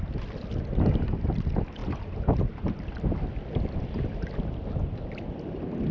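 Wind buffeting the microphone in uneven low gusts, with small waves lapping around a sit-on-top kayak.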